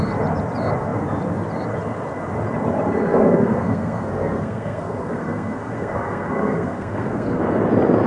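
Jet airliner engines during takeoff climb-out: a steady, distant rush of engine noise that swells near the end.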